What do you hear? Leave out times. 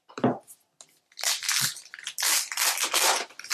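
Baseball trading cards handled on a table.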